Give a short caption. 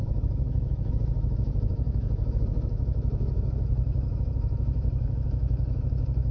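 Yamaha MT-07's 689 cc parallel-twin engine running at low speed in slow traffic. Its muffler has an almost 4-inch outlet and gives a steady, deep bass rumble with no big revs.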